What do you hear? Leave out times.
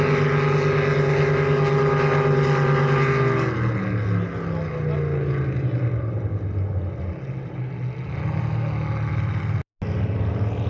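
Racing powerboat engines running at high revs.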